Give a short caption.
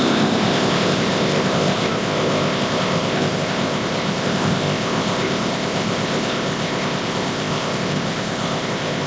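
Cessna 172SP's four-cylinder Lycoming IO-360 engine and propeller droning steadily in flight, heard loud from inside the cabin.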